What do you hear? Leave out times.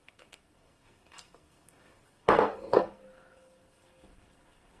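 Kitchen dishes and utensils being handled: a few light clicks and knocks.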